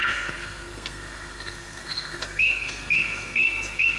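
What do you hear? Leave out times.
Birds calling in a series of short phrases, each a quick run of repeated notes or a brief trill.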